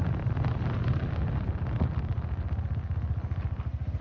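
Motorcycle engine running steadily as it is ridden, a fast low pulsing throb, with wind rushing over the microphone.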